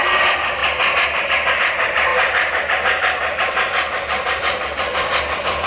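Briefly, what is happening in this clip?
O-scale model Norfolk & Western J-class 4-8-4 steam locomotive's onboard sound system chuffing at a steady rhythm.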